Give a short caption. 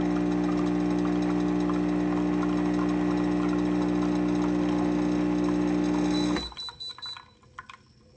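Kenmore espresso machine's pump running with a loud, steady hum while pushing water through the portafilter to pull a single shot.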